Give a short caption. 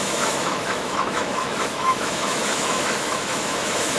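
Handheld gas-cartridge blowtorch heating a copper pipe.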